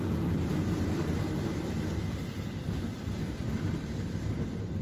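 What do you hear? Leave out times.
Roller coaster cars running along the track, heard from on board: a loud, steady rumble of the wheels with a faint clatter.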